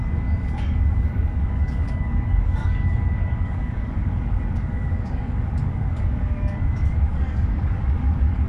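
GEC-Alsthom TFS tram running along the track, heard from the driver's cab: a steady low rumble with a thin high whine that fades about halfway through.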